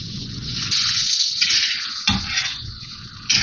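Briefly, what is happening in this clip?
Chicken pieces and ginger-garlic paste frying in hot oil in a karahi over a high flame, a steady sizzle.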